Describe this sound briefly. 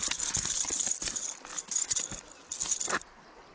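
White bass flopping on concrete with a Rattletrap lipless crankbait hooked in its mouth.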